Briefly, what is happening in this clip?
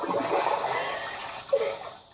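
Pool water splashing as a swimmer breaks the surface.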